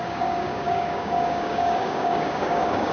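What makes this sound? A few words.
level crossing bell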